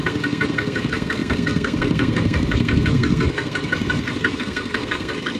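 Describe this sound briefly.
Single-cylinder diesel engine of a two-wheel walking tractor running hard with a rapid, steady knock as it labours to pull a loaded rice trailer out of deep mud.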